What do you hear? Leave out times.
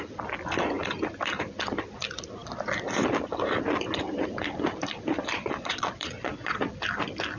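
Close-miked crunching and wet chewing of dahi puri, the crisp fried puri shells filled with yogurt cracking between the teeth. Dense small crackles run throughout.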